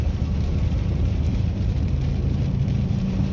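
Steady low drone of a vehicle driving in heavy rain, heard from inside the cabin: engine and tyre noise on the wet road, with a hiss of rain and spray over it.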